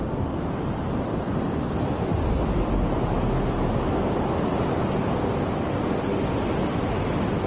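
Baltic Sea surf breaking and washing around an old wooden pier, a steady rushing. About two seconds in, a low rumble of wind on the microphone joins it for a second or so.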